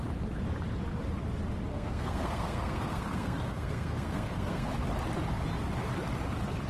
Aix-les-Bains, France - the lake
17 June, 19:15